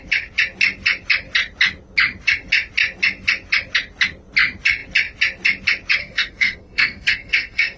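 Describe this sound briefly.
House gecko calling.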